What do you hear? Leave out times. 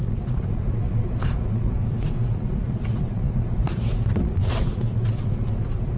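2017 Panini Unparalleled football trading cards being flipped through and slid against one another by hand.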